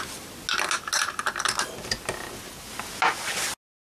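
A small glass jar, its screw lid and a plastic syringe being handled and set down on a wooden bench: a quick run of light clinks and taps, then one sharper click. The sound cuts out briefly near the end.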